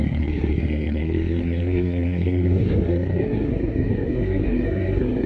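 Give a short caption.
Yamaha Grizzly 700 ATV's single-cylinder four-stroke engine running under way on a trail. The engine note rises and falls several times as the throttle changes.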